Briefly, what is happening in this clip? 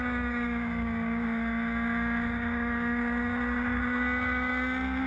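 Motorcycle engine heard from on the bike during a track lap.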